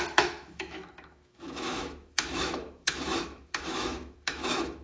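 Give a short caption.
Hand file stroking across the ends of two steel bar pieces clamped together in a vise to square them up.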